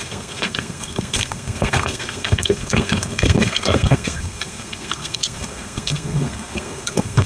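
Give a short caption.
Irregular clicks, clinks and knocks of metal alternator parts being handled and fitted together by hand during reassembly.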